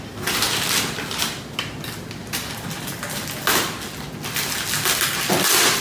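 Scissors snipping and a thin plastic bag crinkling as a small parts packet is cut open, in a string of short rustles; the loudest crunch comes near the end.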